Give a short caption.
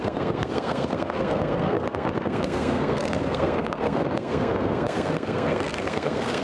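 Fireworks and firecrackers going off all over a city at once: a dense, unbroken crackle of countless overlapping bangs that merge into a steady din.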